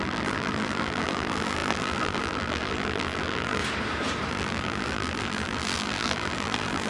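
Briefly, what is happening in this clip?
Double-stack container well cars of a freight train rolling past: a steady rumble of steel wheels on rail with scattered clicks as the wheels cross rail joints.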